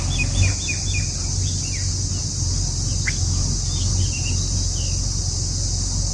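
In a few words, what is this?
nestling birds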